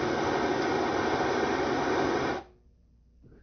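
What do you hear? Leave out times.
Handheld gas torch burning with a steady hiss while its flame heats a water heater thermocouple.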